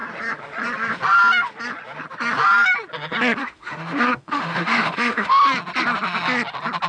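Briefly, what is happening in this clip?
A mixed flock of geese and ducks calling loudly over one another, mostly goose honks with duck calls among them, excited at feeding time.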